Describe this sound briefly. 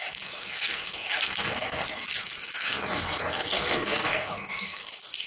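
Water from a garden hose spraying and splashing onto a wet concrete floor: a soft, steady hiss that swells louder a few times as the jet is moved.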